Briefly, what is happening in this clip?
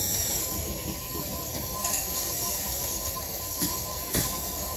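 Loaded coal cars rolling past, their steel wheels grinding and squealing against the rail.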